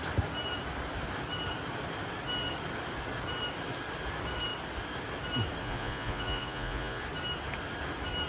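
A cicada (tonggeret) calling in a steady pulsing rhythm, about three pulses every two seconds, over the even hiss of rain.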